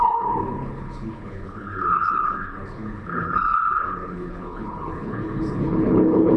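Experimental brass horn with very long tubing and several bells, blown in held notes: two high notes at the start, a high note swelling twice, then lower, fuller notes near the end.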